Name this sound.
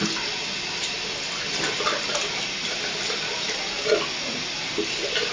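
tap water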